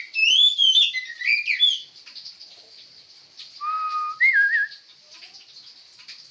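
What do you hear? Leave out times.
Oriental magpie-robin (kacer) singing loud, varied whistled phrases of quick rising and falling notes, in about six bursts with short pauses between them.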